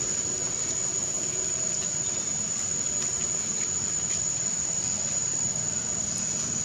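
Insects singing in one steady high-pitched whine, over a low rumbling background noise.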